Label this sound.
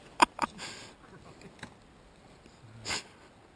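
human breath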